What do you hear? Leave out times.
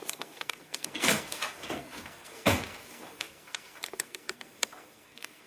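Scattered knocks and thumps of people moving about a small room.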